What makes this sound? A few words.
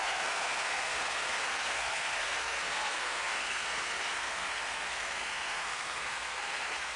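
audience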